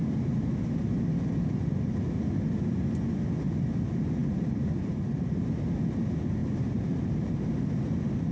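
Steady jet engine and rushing-air noise heard inside an airliner's cabin while climbing after takeoff: a loud, even, low rumble.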